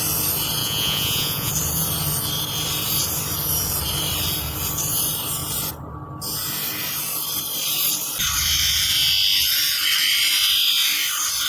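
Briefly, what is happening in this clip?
Manual lens grooving machine's motor hum and spinning wheel, with the gritty, scraping grind of a plastic spectacle lens edge held against it to cut the groove.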